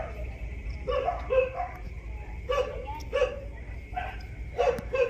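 A dog barking repeatedly in short barks, often two in quick succession, about nine barks in all, over a steady high-pitched drone.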